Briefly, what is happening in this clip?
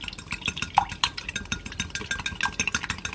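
A fork beating an egg in a glass bowl.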